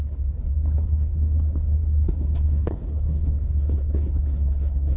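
Tennis ball knocks on a clay court, racket strokes and bounces, a scattering of short sharp hits with the loudest about three seconds in, over a steady low rumble.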